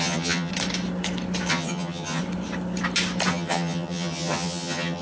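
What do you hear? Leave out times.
Knife tip poking into a raw turkey breast in a foil roasting pan.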